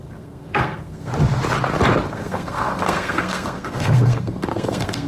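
Pages of a large picture book being handled and turned: paper rustling and crinkling with small taps, beginning with a sharp tap about half a second in.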